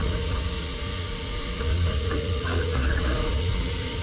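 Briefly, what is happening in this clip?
Five-axis CNC machining centre running while milling a small aluminium engine block: a steady whine over a low rumble.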